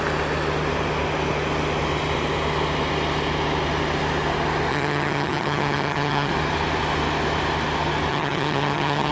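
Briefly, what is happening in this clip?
Idling truck engine.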